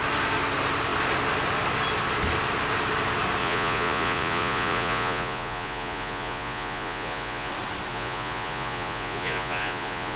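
A vehicle engine running steadily, with indistinct voices. A single knock sounds about two and a half seconds in, and the running noise drops a little about five and a half seconds in.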